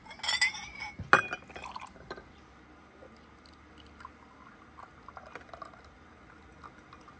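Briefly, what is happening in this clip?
Glass tea glasses, saucers and teaspoons clinking on a wooden table, with tea poured from a samovar's tap into a glass. Sharp clinks come scattered through the sound.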